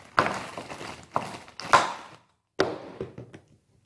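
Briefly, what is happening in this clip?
Small shower-door roller parts being handled and fitted together close to the microphone: several sharp knocks and taps.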